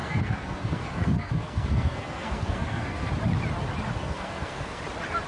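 A flock of barnacle geese calling in short, scattered calls, over an uneven low rumble that swells now and then.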